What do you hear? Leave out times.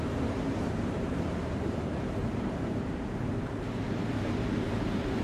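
Steady low engine hum from a boat under way, mixed with water rushing and wind buffeting the microphone.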